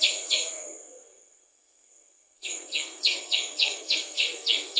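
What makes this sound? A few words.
bird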